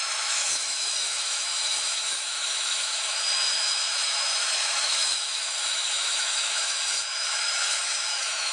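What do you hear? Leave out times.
Table saw running and ripping a fir 2x4. The motor's high whine rises quickly as it starts.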